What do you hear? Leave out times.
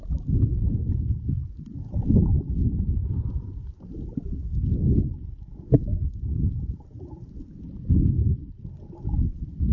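Underwater sound picked up by a submerged camera moving through the water.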